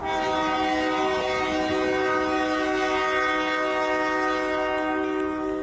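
Union Pacific diesel locomotive's air horn sounding one long, loud blast of several notes at once, lasting about five and a half seconds. It is sounded as the locomotive approaches a road grade crossing.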